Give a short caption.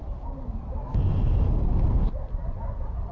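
Wind buffeting an action camera's microphone in strong, irregular low gusts.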